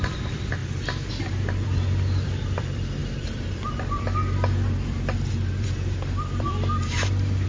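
Outdoor ambience: a bird gives a short call, twice, a few seconds apart, over a steady low hum, with a few faint clicks.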